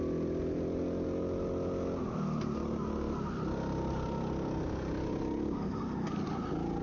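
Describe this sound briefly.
Go-kart engine heard from the driver's seat during a lap, its pitch climbing in long rises as it accelerates and dropping back as it slows for corners, several times over.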